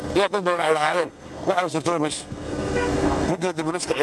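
A man speaking, with a steady low hum like an engine running underneath that is heard most clearly in a pause of about a second, a little past the middle.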